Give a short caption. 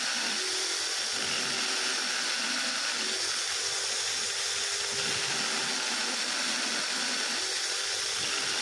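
Electric drill running steadily, spinning a small abrasive wheel against which a motorcycle camshaft lobe is held by hand and ground down to reshape the cam profile near its top.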